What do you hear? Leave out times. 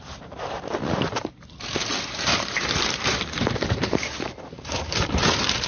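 Crinkling and crunching of plastic food packaging from a tuna-and-crackers snack kit.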